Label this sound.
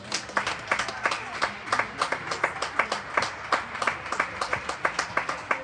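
applause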